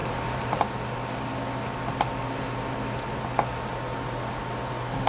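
Logitech G400 gaming mouse's buttons clicking four times, about a second and a half apart, each a faint press tick followed by a sharper click, over a faint steady hum.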